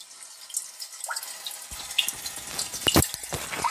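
The 'rainy day' ambient rain recording from the Hyundai i20's built-in nature-sounds feature, playing through the car's speakers: a hiss of rain with scattered drips that grows louder. One sharp click stands out a little after three seconds.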